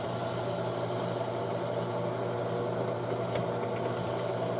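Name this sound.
drill press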